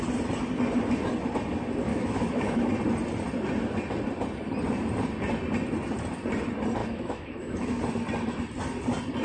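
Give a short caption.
Rajdhani Express LHB passenger coaches passing at speed.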